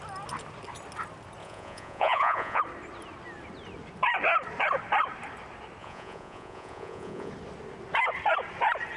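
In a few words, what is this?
dog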